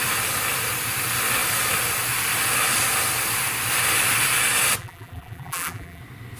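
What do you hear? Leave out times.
Airbrush spraying metallic paint in repeated bursts of hiss.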